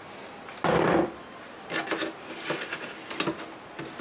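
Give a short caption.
Light clicks and taps of hands handling a laptop's plastic base and motherboard.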